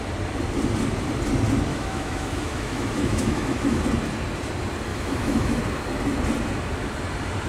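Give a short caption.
Renfe Class 447 electric multiple units and a Class 592 diesel multiple unit passing through the station.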